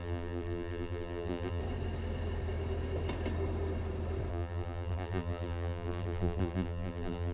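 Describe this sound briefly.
Rail motorcar (track speeder) running along the track.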